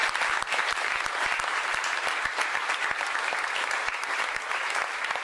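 An audience applauding: many hands clapping at once, steady all through.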